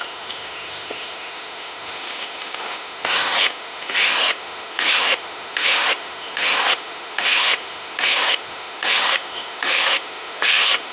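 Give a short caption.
Steel blade stroked back and forth across a wet whetstone in sharpening.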